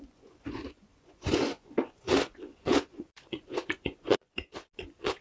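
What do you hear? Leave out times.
Crunchy bites and chewing of oranda, a Korean bar of puffed grains bound in syrup: continual crisp crackling.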